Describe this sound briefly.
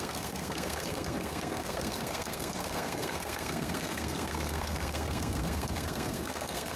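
Fishing boat's engine running under a steady rush of sea water, with splashing as fish are pulled from the water.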